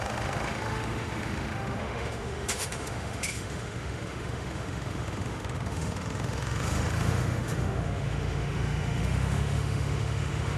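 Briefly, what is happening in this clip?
Diesel tractor engines running, mostly at idle, with a steady low knocking chug.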